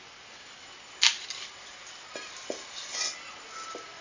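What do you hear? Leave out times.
Scattered sharp knocks and clinks.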